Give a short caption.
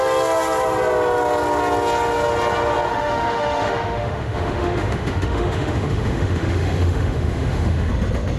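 A Norfolk Southern diesel freight locomotive approaches, sounding its air horn chord in three long blasts. The pitch drops as it passes. The diesel engines grow louder throughout, and after the last blast the locomotives and the rolling train rumble by.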